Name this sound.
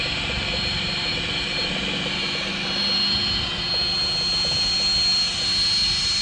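machine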